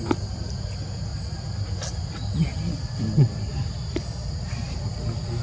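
Insects chirring in a steady, high-pitched drone, with a low rumble underneath. A few faint clicks, and a short low sound a little past the middle.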